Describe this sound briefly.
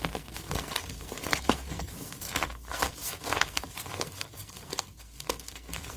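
Reformed gym chalk crunching and crumbling as gloved hands squeeze and crush chunks of it into a bed of chalk powder: a dense, continuous run of small crackles.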